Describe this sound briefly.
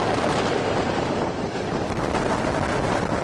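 Wind rushing over the microphone held out of the window of a moving train, over the running noise of the train and its Sulzer diesel locomotive.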